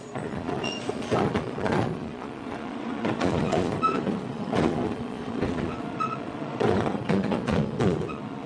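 Mack LR garbage truck with a McNeilus Meridian body, its engine running steadily, with a string of sharp metallic clanks and bangs as carts and recycling tubs are handled and dumped.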